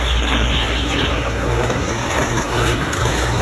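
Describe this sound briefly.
Outdoor garden ambience with a steady low hum under it.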